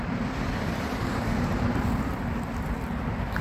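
Steady outdoor street ambience: an even low rumble of distant road traffic.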